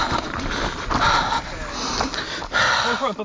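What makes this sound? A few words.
breathing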